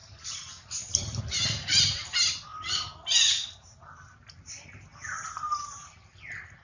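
A baby macaque crying: a quick run of about seven shrill, harsh squeals about half a second in, then a few softer falling cries.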